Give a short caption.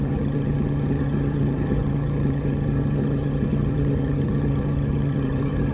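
Steady low mechanical drone, like a running engine.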